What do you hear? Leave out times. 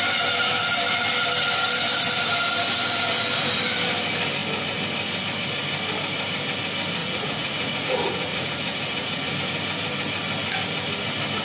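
Bandsaw blade cutting through a thick hardwood blank: a loud steady hiss of the cut with a high tone that wavers and breaks now and then as the wood is fed.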